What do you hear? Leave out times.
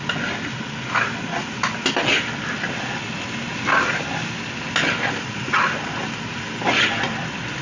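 Chicken and potato curry sizzling and frying in a pot.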